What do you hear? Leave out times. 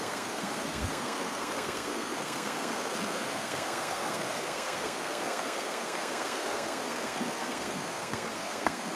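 Shallow, rocky river running over stones: a steady hiss of water, with a few faint, sharp ticks.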